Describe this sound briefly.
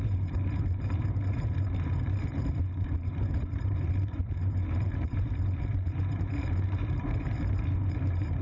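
Steady, loud low rumble of a moving bicycle picked up by a seat-post-mounted GoPro Hero 2 in its housing: road vibration and wind noise from riding along a paved path.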